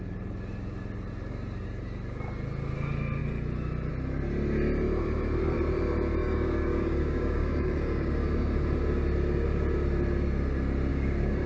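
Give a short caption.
Can-Am Outlander 570 ATV's V-twin engine running while riding.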